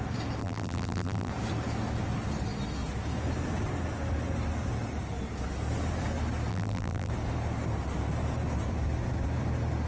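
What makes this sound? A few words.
garbage truck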